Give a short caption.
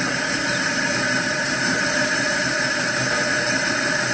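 Coleman 426 white-gas stove burner running with a steady pressurized hiss while its generator preheats.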